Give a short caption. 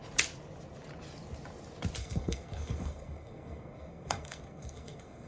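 A mame shiba puppy's paws and claws clicking and scuffling on a wooden floor as it jumps and spins after a ribbon toy, with scattered sharp clicks and soft thumps as it lands.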